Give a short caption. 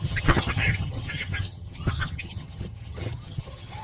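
A troop of macaques feeding on a stone path.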